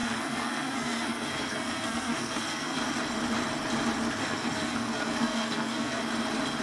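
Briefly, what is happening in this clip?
Metal lathe turning a steel bar, the cutting tool stripping off its outer skin: a steady machine noise of the spindle and cut, with a high whine.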